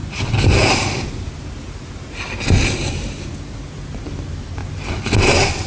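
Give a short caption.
Cotton embroidery floss being pulled through 11-count cross-stitch fabric, about five stitches.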